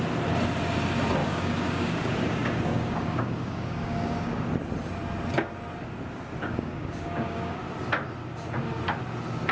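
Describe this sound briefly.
Hitachi Zaxis 350 excavator's newly replaced Isuzu diesel engine idling steadily.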